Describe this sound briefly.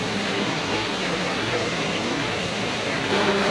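Fast mountain river rushing over rocks, a steady noise of white water.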